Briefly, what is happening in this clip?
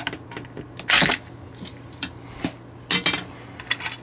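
Plastic grip panel being pried off a toy cap gun.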